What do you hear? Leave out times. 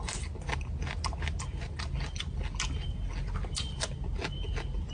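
Close-up chewing of crispy deep-fried crocodile head meat and skin: wet chewing broken by many sharp, crackling crunches.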